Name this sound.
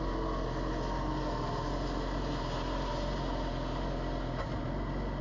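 race car engine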